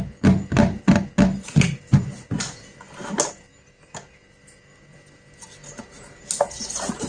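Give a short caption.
Cardboard box handled by hand.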